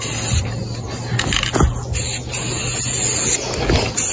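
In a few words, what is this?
spray paint can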